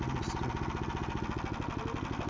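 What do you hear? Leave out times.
Motor Sich engine running steadily at an even pace, a rapid regular chugging with no change in speed.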